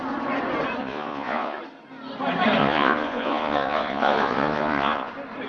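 Several people talking at once, an indistinct chatter of visitors' voices, with a short lull about one and a half seconds in.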